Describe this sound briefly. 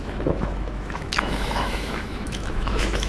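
Two people eating pork curry and rice with their hands: chewing and biting, with many scattered smacks and clicks, over a steady low hum.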